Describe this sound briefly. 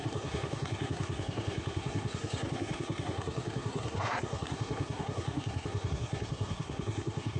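A small engine running steadily.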